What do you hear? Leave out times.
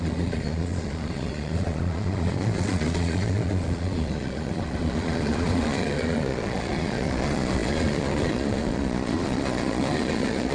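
Freight cars of a mixed freight train rolling past at speed: a steady rumble of steel wheels on rail, with clacking as the wheels cross the rail joints.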